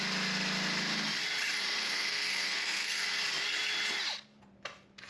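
Cordless drill running as its bit bores through the aluminum frame of a solar panel, with a steady motor whine. It stops about four and a half seconds in and starts again a second later.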